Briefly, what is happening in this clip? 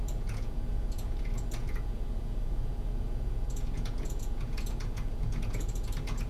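Computer keyboard keys clicking in irregular, scattered presses, with a steady faint hum underneath.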